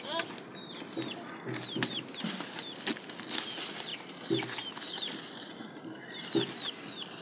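Birds chirping with many short rising and falling calls, mixed with lower, louder clucking calls a few times, and occasional light taps and scrapes of a hand on a taped cardboard parcel.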